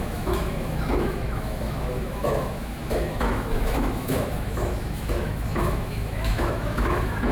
Zhongzheng Rd., Xizhi Dist., New Taipei City - Traditional markets